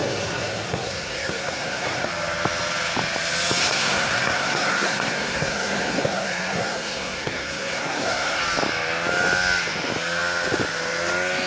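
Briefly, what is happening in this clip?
Arctic Cat snowmobile engine running.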